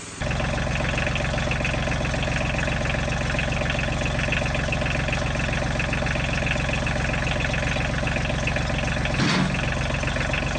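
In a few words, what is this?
tractor engine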